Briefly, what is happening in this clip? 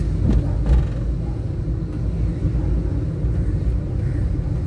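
Steady low road and engine rumble of a Nissan March (Micra) driving in traffic.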